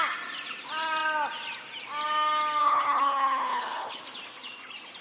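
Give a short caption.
Many small birds chirping.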